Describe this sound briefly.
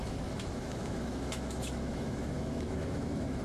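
Steady engine and road rumble heard from inside a moving vehicle in dense city traffic, with buses and cars passing close alongside.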